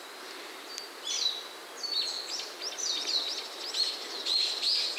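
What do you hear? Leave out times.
Small birds chirping and singing in bursts of rapid, high-pitched calls.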